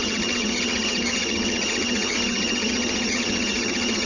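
Steady electrical hum with hiss, unchanging throughout: the background noise of the recording between the narrator's sentences.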